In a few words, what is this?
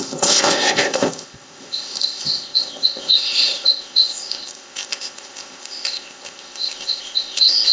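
knife scraping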